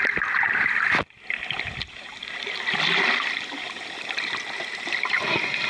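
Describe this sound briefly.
Water sloshing and gurgling around a camera held underwater, with scattered clicks and crackles and a few brief dropouts.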